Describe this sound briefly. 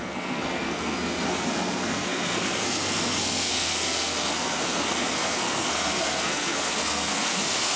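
WashTec EasyWash rollover car wash running its brush cycle over a car: spinning wash brushes and water making a steady loud rushing noise.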